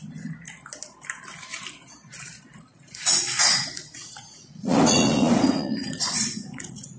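Craft paper being handled: rustling and scraping as a green paper strip is folded and marked with a pencil, in irregular bursts, the loudest about three and a half and five seconds in.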